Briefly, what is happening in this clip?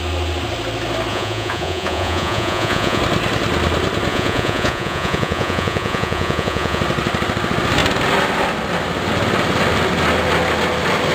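Small petrol engine running steadily, driving a herbal grinding mill.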